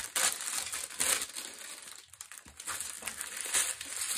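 Clear plastic packaging crinkling and rustling as a long cellophane sleeve of bagged diamond-painting drills is unrolled and handled. The rustling is irregular, with a short lull about halfway through.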